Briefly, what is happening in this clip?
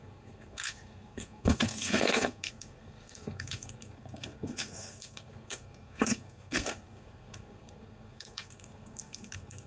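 Scattered plastic clicks and scrapes as a pin is worked into the release hole of a slim laptop DVD drive and its front bezel is pried at, with the thin metal drive case handled between them.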